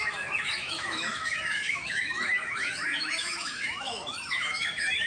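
Many caged white-rumped shamas (murai batu) singing at once: a dense, unbroken chorus of rapid whistles, chirps and chattering phrases overlapping each other.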